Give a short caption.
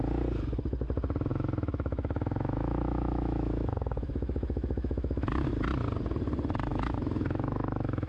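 Yamaha Raptor 700R quad's single-cylinder engine running as it is ridden, its pitch rising and falling with the throttle.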